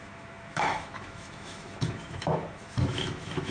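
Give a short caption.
Wooden rolling pin rolling pastry dough over a floured wooden board: a run of soft rubbing strokes and light knocks, with a few sharp wooden knocks.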